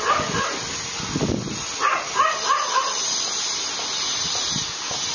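Short animal calls in small clusters over a steady hiss: a few near the start, another run around two and a half seconds in, and one near the end.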